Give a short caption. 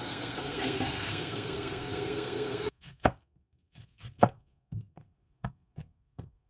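Lettuce leaves rustling as they are handled in a stainless steel bowl.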